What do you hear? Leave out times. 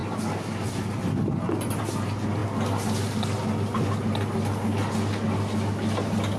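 A 40 hp Yanmar marine diesel idling with a steady low hum, heard from aboard the boat, with scattered knocks and clicks of someone stepping aboard and moving into the cabin.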